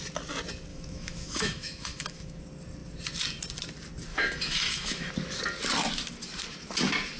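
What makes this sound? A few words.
angle grinder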